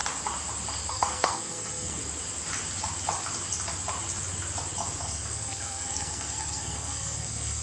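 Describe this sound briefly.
Domestic rabbit nibbling soursop fruit from a plastic tray: faint, irregular clicks of chewing and biting, a few at a time, over a steady low hum and hiss.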